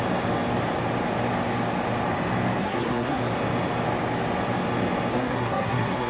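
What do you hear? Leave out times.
Industrial compressor running steadily: an even hum with several held tones under a broad rushing noise.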